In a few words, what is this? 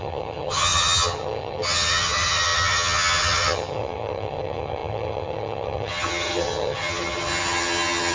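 RC excavator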